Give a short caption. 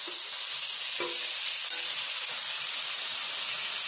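Small tengra catfish, rubbed with salt and turmeric, sizzling steadily in hot oil in a frying pan as they fry, with a few sharp clicks.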